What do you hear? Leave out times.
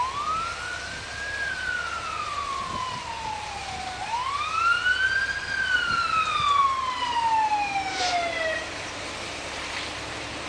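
A siren wailing.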